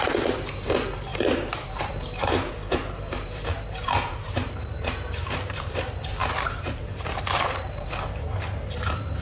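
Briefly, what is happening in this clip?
Hard ice cubes being crunched between the teeth, close to the microphone: irregular sharp cracks and crunches.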